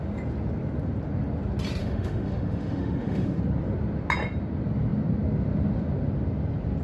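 Stainless steel cooking pots and lids clinking as they are handled, with one sharp ringing clink about two-thirds of the way through, over a steady low rumble of vehicles.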